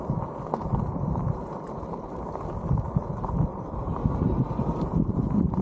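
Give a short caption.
Mobility scooter rolling over a gravel road: a steady low rumble from the tyres and ride, with irregular bumps and jolts.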